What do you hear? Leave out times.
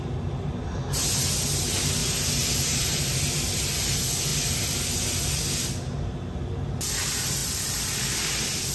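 Air-fed gravity-feed paint spray gun hissing as it sprays paint onto a car body, in long passes broken by several short pauses. A steady low hum runs underneath.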